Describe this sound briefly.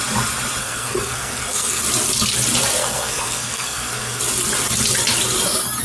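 A bathroom sink tap running while a face is rinsed under it, with a few louder splashes.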